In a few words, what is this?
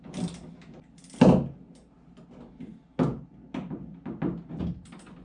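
drill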